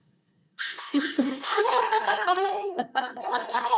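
A four-month-old baby laughing hard: starting about a second in, a long run of high-pitched laughter that breaks into quick, short laughs near the end.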